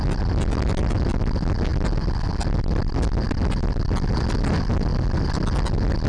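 Motorcycle riding at road speed, heard from a handlebar- or helmet-mounted camera: loud steady wind rumble on the microphone, with the engine running underneath.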